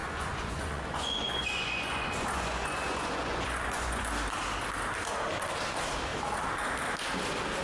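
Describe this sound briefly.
Table tennis balls clicking off bats and tables in rallies, many sharp irregular ticks from more than one table, over a steady low rumble in a large hall.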